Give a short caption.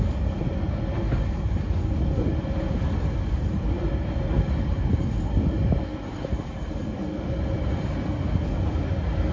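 Freight train's container wagons rolling past at about 30 km/h.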